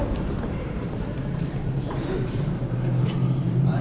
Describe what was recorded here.
temporäre klanginstallation zu plan08 von johannes s. sistermanns in den paternostern der volkshochschule köln, soundmap nrw: social ambiences, art places and topographic field recordings